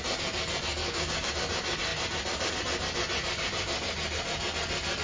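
Spirit box (P-SB7) sweeping through radio frequencies: steady hissing static, chopped into an even, rapid pulse several times a second.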